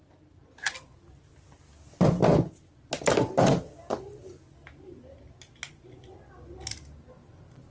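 Scattered clicks and knocks from handling a mini speaker's plastic housing and a hot glue gun, with two louder knocks a little before halfway.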